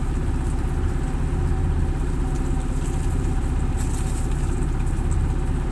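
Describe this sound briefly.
Fishing boat's engine running steadily at idle, an even low rumble.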